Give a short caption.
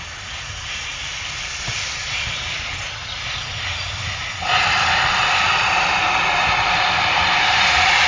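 Steam locomotive hissing and growing steadily louder, broken by two loud bursts of escaping steam that start and stop sharply.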